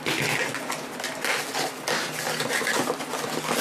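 Clicks, taps and rustling of sealed trading-card hobby boxes being handled on a table, with a couple of sharper knocks about one and a half and two seconds in.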